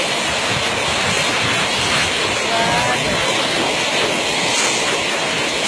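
Muddy water rushing steadily down a ditch.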